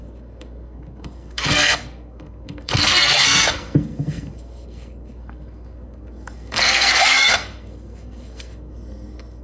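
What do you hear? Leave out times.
Ridgid cordless driver backing out the screws that hold an old mechanical fuel pump's body together.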